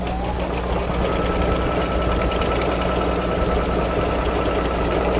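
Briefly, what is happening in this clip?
Embroidery machine stitching a seam in the hoop.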